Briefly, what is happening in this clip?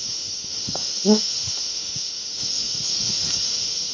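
Steady high-pitched chorus of insects, with scattered soft knocks of poly hive boxes and frames being handled.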